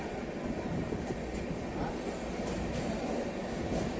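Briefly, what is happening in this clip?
Kerala Express passenger train moving along a station platform, heard from aboard a coach: a steady rumble of wheels on the rails with faint clicks.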